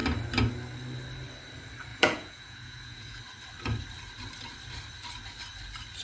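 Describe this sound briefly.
A wire whisk stirring milk pudding mixture in a stainless steel pot, with irregular sharp clinks of metal and glass against the pot over a steady faint hum.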